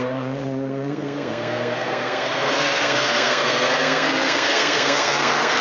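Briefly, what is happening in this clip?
Opel Corsa Rally4 rally car's turbocharged three-cylinder engine at full throttle, revving up and dropping again and again with quick gear changes as the car passes. Several separate passes follow one another.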